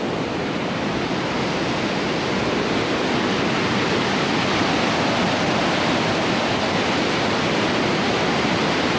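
Yellowstone River rushing through white-water rapids: a steady, loud wash of churning water.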